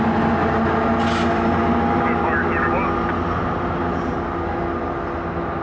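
Tri-Rail commuter train passing close by, its diesel locomotive's engine running with a steady low hum under the rumble of the cars on the rails, fading gradually in the second half as the train draws away.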